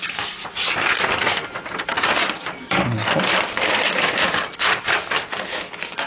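Sheets of paper being handled and rustling, with a few sharp taps and clicks, the loudest about two and a half seconds in and near four and a half seconds in.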